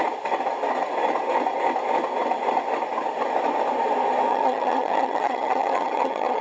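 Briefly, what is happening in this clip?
Sound-decoder recording of a Class 37's English Electric V12 diesel idling, played through the model locomotive's small speaker.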